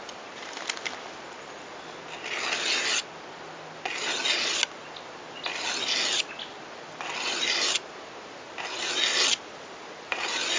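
Steel hunting-knife blade stroked across a wet whetstone: seven scraping strokes, about one every second and a half, each getting louder through the stroke and stopping sharply.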